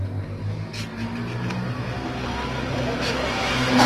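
A motor vehicle's engine running, a low hum that grows gradually louder, with a couple of faint clicks from the ribbon and pin being handled.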